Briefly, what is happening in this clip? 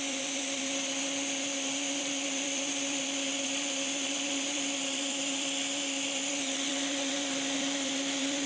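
TIG (GTAW) welding arc laying a tack weld on a stainless steel 2-inch SCH10 pipe joint.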